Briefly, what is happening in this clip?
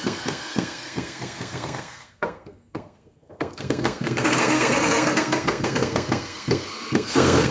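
Hammer blows and cracking wood as wooden upper kitchen cabinets are broken apart.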